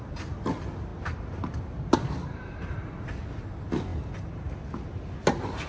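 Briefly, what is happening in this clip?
Tennis rally.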